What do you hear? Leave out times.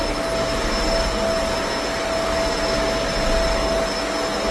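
Bagless upright vacuum cleaner running steadily as it is pushed back and forth over an area rug, its motor giving a constant whine over a steady rush of air.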